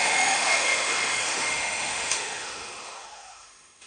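Small handheld hair dryer blowing air with a steady whine. It is switched off with a click a little over two seconds in, and its whine falls in pitch as the motor spins down and fades out.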